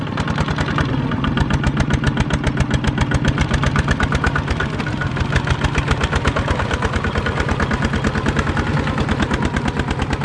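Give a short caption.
Single-cylinder diesel engine of a Kubota ZT155 two-wheel power tiller running under load as it hauls a loaded trailer through mud. The sound changes abruptly a few times, and in the last part the engine's beat turns into a strong, rapid, even chugging.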